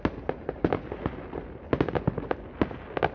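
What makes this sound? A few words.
fireworks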